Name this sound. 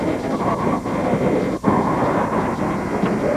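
cheerleaders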